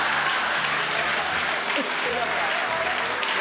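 Audience applauding steadily, with a few voices underneath.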